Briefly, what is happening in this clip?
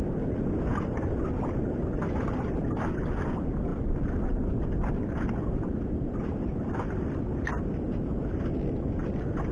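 Steady wind rumble on the microphone over water lapping against a floating fish-farm raft, with scattered light clicks and taps.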